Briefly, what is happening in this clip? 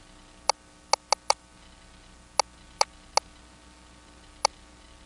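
About ten short, sharp clicks at irregular intervals, some in quick succession, over a faint steady electrical hum.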